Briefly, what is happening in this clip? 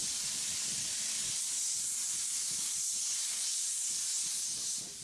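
Essex Terminal Railway No. 9, a 1923 Montreal Locomotive Works 0-6-0 steam switcher, passing close by with a loud, steady hiss of steam blowing from around its cylinders.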